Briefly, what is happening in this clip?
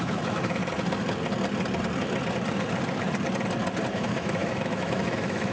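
Scooter engines running steadily.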